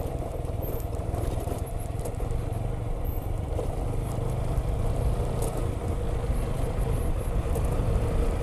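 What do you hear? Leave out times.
Motorcycle running steadily while being ridden along a road, a continuous low rumble with a steady hum above it.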